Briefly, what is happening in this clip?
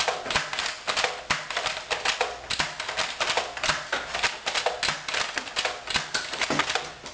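Toy foam-dart blasters firing rapidly.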